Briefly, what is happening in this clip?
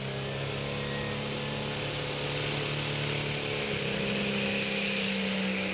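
Turbocharged diesel engine of a Light Pro Stock pulling tractor running flat out under load as it drags the weight-transfer sled.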